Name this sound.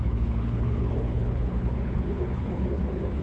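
traffic noise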